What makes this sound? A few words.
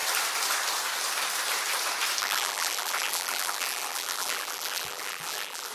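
applause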